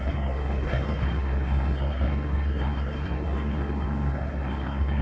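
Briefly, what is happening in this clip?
Wind buffeting the phone's microphone.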